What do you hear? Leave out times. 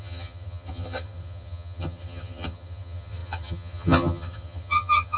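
Caulking gun being handled and worked.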